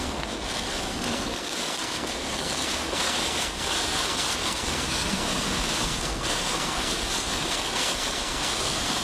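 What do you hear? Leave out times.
Heavy wind-driven rain pelting a car from outside, over a steady low drone of the engine and tyres. The rain is driven by hurricane-force straight-line winds.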